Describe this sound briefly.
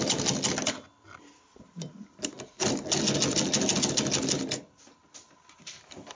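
Hand-cranked 1900 Robert W. Paul 'Century' 35mm projector mechanism with a three-slot Geneva-type intermittent wheel, clattering rapidly while it runs. It goes in several short runs with loose clicks and knocks between them.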